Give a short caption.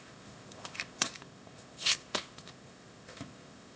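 Star Wars Force Attax trading cards being handled and laid down on a wooden table: several short, sharp card snaps and slides.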